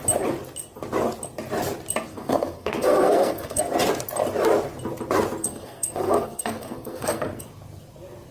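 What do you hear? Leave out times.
Wooden spatula stirring thick ground-coconut paste into onion-tomato masala in a clay pot, with irregular wet squelching and scraping strokes.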